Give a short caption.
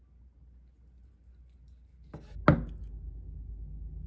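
Kitchen knife slicing boiled pork belly on a wooden cutting board.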